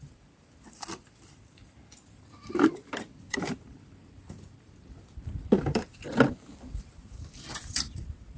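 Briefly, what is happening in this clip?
Dry branches of firewood being broken and handled.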